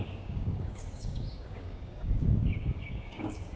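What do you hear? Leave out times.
Backyard songbirds calling over and over, a mix of buzzy notes and quick high down-slurred notes, with low rumbles underneath and a few sharp clicks.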